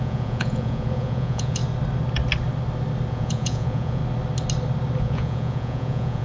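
Light clicks of a computer mouse and keyboard, about a dozen, several in quick pairs, over a steady low hum.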